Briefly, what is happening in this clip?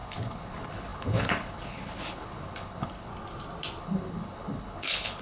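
Sharp metal clicks of two pairs of jewelry pliers gripping and twisting a metal jump ring. About half a dozen separate clicks.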